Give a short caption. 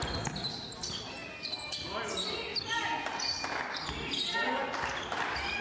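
Basketball game in a sports hall: the ball bouncing on the wooden floor amid players' and spectators' shouts.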